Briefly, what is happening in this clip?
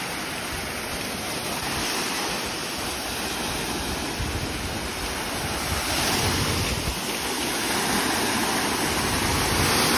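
Small sea waves breaking and washing up over a sandy shore.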